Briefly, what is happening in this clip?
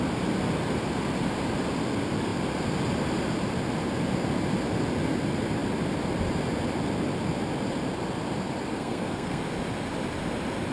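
Surf breaking and washing up a sandy beach: a continuous, even rush of waves that swells and eases slowly.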